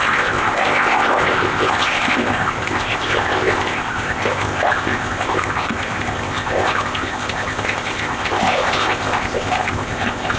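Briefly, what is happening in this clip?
Water trickling and splashing, a steady run of many small irregular splashes.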